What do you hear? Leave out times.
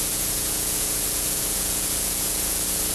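Steady hiss with a low electrical hum underneath, the background noise of an old videotape recording, with no other sound.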